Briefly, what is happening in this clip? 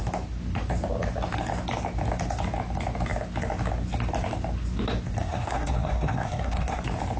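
Continuous typing on a DAREU A98 gasket-mounted mechanical keyboard with Kailh Midnight Pro silent linear switches, a polycarbonate plate and silicone dampening: a quiet, dense patter of muted keystrokes.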